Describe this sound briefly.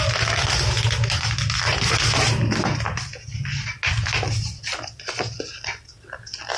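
A sheet of paper being folded and creased by hand into a paper airplane: faint, intermittent rustling and crinkling, with short sharp crackles as the folds are pressed.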